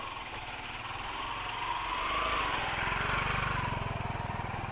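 Small motorcycle engine running close by, its sound swelling in pitch and loudness about halfway through and then easing off.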